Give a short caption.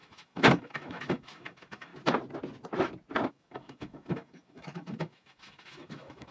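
Workshop handling noises: scattered knocks, taps and rustling as tools and boards are moved about on a worktable.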